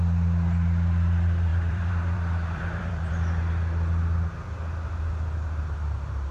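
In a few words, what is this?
machine hum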